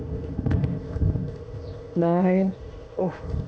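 NIU KQI 2 Pro electric scooter motor whining at one steady pitch while it labours up a steep climb, over wind and road rumble. A voice lets out a short drawn sound past the middle and says 'oh' near the end.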